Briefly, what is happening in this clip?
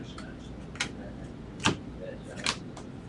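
Baseball trading cards flicked one at a time through a hand-held stack.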